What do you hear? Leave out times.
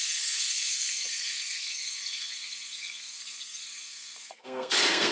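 Heat gun running, its fan blowing a steady rush of air over a faint low hum, drying freshly sprayed paint.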